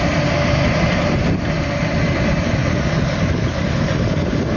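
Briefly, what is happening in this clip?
AVR Puma 4.0 self-propelled potato harvester at work lifting potatoes: its diesel engine and harvesting machinery running steadily at working load.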